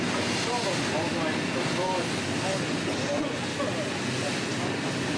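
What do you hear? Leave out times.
A fishing boat's inboard engine running steadily while the boat is under way, heard from inside the wheelhouse, with the wash of the sea along the hull.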